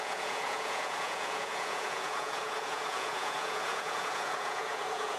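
Manual lathe running at 500 rpm under power feed, taking a 50 thou facing cut across the end of the spinning part: a steady machine drone with one constant tone and an even cutting hiss.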